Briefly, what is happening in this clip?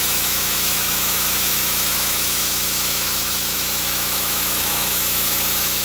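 Pressure washer running steadily, its motor humming under the hiss of the high-pressure jet spraying onto the pickup's painted steel hood.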